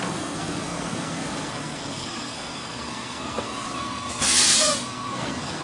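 Front-loader garbage truck's diesel engine running steadily, with a short loud hiss of air about four and a half seconds in.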